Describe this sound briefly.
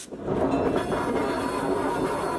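EMD GP38-3 diesel-electric locomotive running as it rolls slowly past, its diesel engine and wheels on the rails making a steady loud noise.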